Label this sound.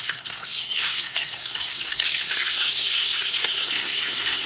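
frying oil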